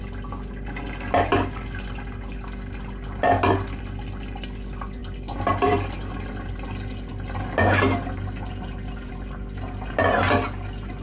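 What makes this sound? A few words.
food preparation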